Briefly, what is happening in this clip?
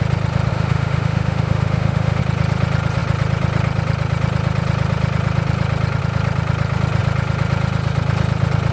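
Farm tractor engine idling steadily, a low even drone.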